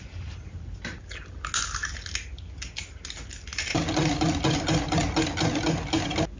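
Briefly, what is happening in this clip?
Wire balloon whisk beating a cream cheese and yogurt batter in a glass bowl: two bouts of fast clicking strokes of the tines against the glass, with a short sharp sound between them as an egg is cracked into the bowl.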